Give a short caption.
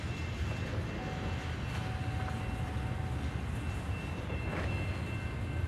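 Double-stack intermodal freight train rolling past: a steady rumble of steel wheels on rail, with thin, high, steady wheel squeal over it and a few sharp clanks along the way.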